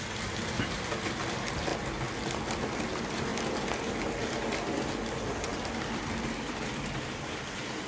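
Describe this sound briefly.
Model train of tank wagons running along the track, its wheels giving a steady, faint rattle of many fine clicks over the rails, with a low hum underneath.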